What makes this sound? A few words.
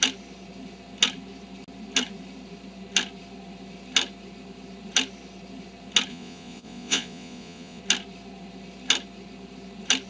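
clock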